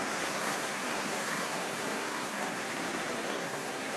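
Whitewater rapids rushing steadily: an even, unbroken noise of churning water.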